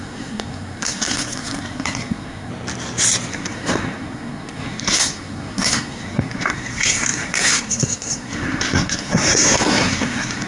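Paper stickers being handled: scattered faint crackles and rustles of card and paper, with a longer tearing rustle about eight and a half seconds in as a sticker is peeled from its backing.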